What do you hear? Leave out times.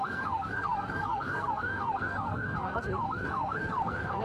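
Emergency siren in a fast yelp.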